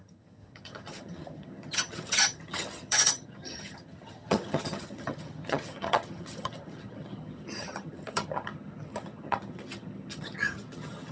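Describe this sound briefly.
Scattered metal clinks and clicks of a wrench and hand tools working on a motorcycle's steering head as the steering stem nut is adjusted, over a steady low hum.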